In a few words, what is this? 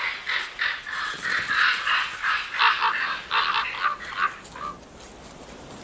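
raven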